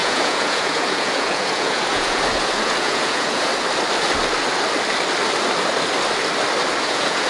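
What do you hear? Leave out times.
Shallow mountain river rushing over and around granite boulders in a riffle: a steady, unbroken rush of white water.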